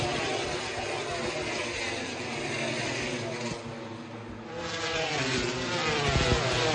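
MotoGP racing motorcycles passing at speed, several engines at once rising and falling in pitch as they go by. The sound dips briefly about three and a half seconds in, then picks up again as more bikes pass.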